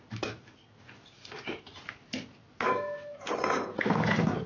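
Metal knocks and clanks as the rusty housing of an old water-pump motor is handled and shifted, with one ringing clang about three seconds in followed by a burst of rattling clatter.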